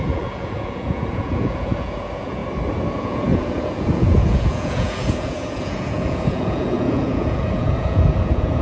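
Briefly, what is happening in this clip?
A Tokaido Shinkansen Nozomi train moving past the platform. Its electric traction motors give a whine that rises steadily in pitch as the train picks up speed, over a constant rumble of wheels on rail.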